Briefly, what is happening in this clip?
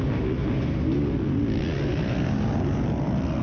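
Motocross dirt bike engines running, heard close up from a rider's helmet: a loud, steady engine drone with a dense low rumble that holds without big revs.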